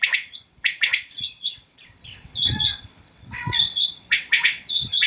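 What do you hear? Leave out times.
Several caged common quail calling over and over, short chirping calls overlapping one another.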